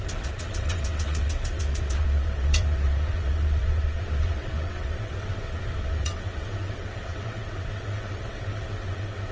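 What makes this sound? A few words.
gas stove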